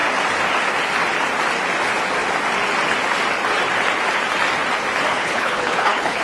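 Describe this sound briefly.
Concert audience applauding, breaking out the moment the final note of the piece dies away and continuing at an even level.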